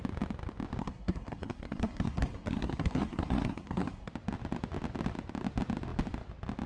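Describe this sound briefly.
Aerial fireworks display going off.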